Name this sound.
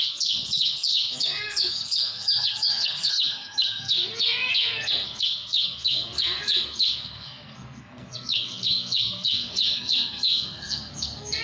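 chick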